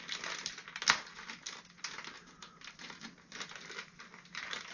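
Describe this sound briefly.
Small plastic packet crinkling and crackling as it is opened by hand and the contents are pulled out.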